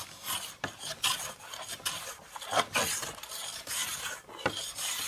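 Hand plane cutting across a wooden slab tabletop: repeated rasping strokes as the blade shaves the wood, about one stroke a second, with sharp clicks between them.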